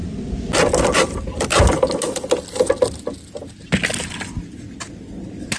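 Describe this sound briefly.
A long green vine being bent and wound into a hoop against a wall of upright sticks, the wood rustling, scraping and clicking.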